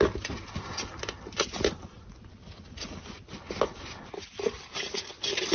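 Young Catalina macaw flapping its pin-feathered wings and scrambling on a cloth over a hard floor. Soft rustling and scuffing, with a few sharp knocks and a busier rush of flapping near the end.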